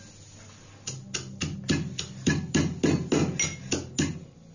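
Metal pestle pounding chopped green chillies and garlic in a small metal mortar (khalbatta): a quick run of about fourteen sharp knocks, roughly four a second, starting about a second in and stopping shortly after four seconds.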